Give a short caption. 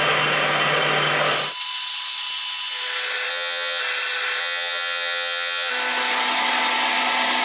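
Metal lathe running, its cutting tool turning down and facing a metal rod: a steady machine whine, with the sound changing abruptly several times.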